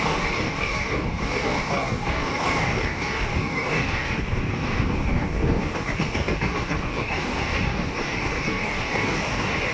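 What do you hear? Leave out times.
Express passenger trains passing at high speed close by.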